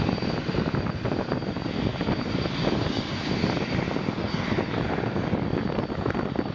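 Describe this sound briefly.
Cessna Citation business jet's twin rear-mounted turbofans spooling up to takeoff power over a loud, steady rushing engine noise.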